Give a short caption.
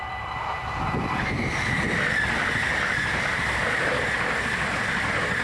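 Level-crossing bells ringing steadily.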